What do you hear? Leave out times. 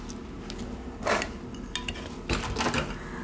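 Handling noise of small tools and phone parts on a work surface: scattered sharp taps and clicks.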